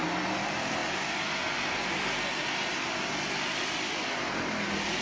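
Vehicle engines running hard under load as a stuck truck is towed out of mud, over a steady rushing noise. The engine pitch swells and falls near the start and again near the end.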